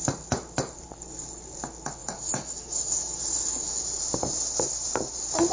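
Scattered sharp taps and clicks of a spoon and whisk against mixing bowls, over a steady high hiss.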